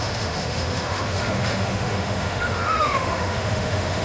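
Ride-on miniature railway train rolling along its track with a steady low rumble, a few brief chirps heard over it about three seconds in.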